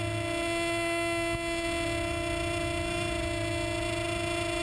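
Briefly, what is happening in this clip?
Cessna 182's engine and propeller droning steadily as a single pitched hum, over a low rumble of airflow.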